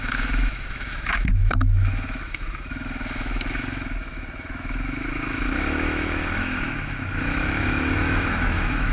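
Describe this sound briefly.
Motorcycle engine running under way on a dirt trail, its note shifting as the speed changes.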